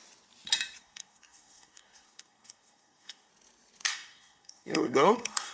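Small plastic and metal clicks from a shopping cart coin lock's mechanism as the metal tongue of a cart key is pushed into it, with a sharper click about three and a half seconds in as the spring-loaded latch moves.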